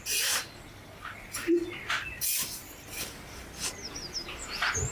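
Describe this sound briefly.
A small steel garden trowel scraping and digging into loose sand in short separate strokes.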